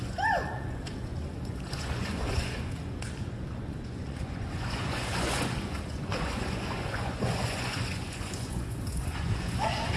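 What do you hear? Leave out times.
Pool water splashing and churning as a person swims, with wind rumbling on the microphone.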